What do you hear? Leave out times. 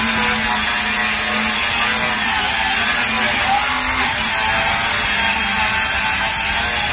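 Circular saw running continuously as it cuts along the edge of an OSB subfloor sheet.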